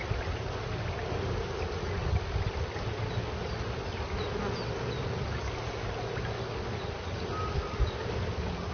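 Shallow stream flowing over stones with a steady low buzz beneath it and a few faint bird chirps. There are two soft low bumps near the end.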